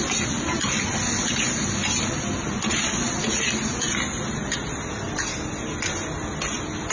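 Metal ladle and spatula stirring fried rice in a large wok, clinking and scraping against the pan about twice a second over a steady sizzle of frying.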